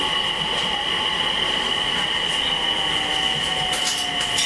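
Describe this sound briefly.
Onboard running sound of a JR East E721-500 electric multiple unit with Mitsubishi IGBT-VVVF traction control, slowing for a station stop: the whine of the motors and inverter falls steadily in pitch over the rumble of the wheels on the rails.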